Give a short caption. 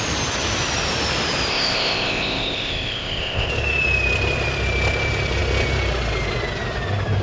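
1992 Cummins N14 mechanical straight-six diesel running.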